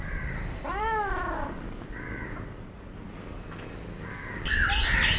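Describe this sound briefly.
A domestic cat meowing.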